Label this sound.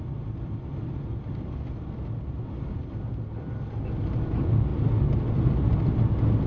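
rumble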